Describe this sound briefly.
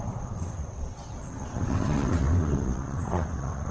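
Insects keep up a steady high-pitched buzz.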